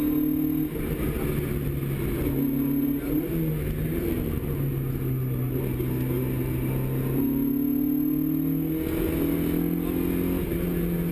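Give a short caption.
Opel Kadett GT/E rally car's four-cylinder engine heard from inside the cabin, driven hard on a stage: the note climbs through the revs and drops back sharply several times at gear changes and lifts for corners.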